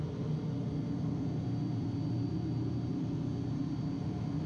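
Steady drone of running machinery in a chilled-water plant room: a low, even hum with a faint high whine held over it.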